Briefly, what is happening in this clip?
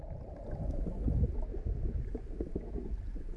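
Underwater sound heard through an action camera's waterproof housing: a muffled low rumble with scattered knocks and clicks as the diver moves along the river bottom.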